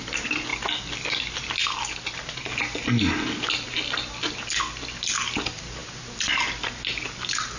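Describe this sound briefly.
Close-miked chewing and wet lip-smacking of a person eating bone-in chicken wings, with sharp mouth clicks throughout.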